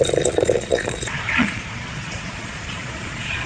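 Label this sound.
pouring liquid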